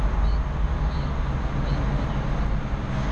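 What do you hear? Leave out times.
Steady road and engine rumble heard from inside a car driving through a road tunnel.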